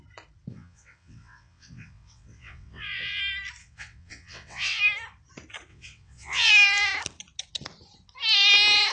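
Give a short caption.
Hungry stray tabby cat meowing very loudly and over and over, about eight meows.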